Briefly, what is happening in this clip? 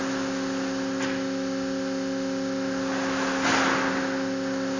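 Steady multi-pitched hum from the steel beam load-testing rig.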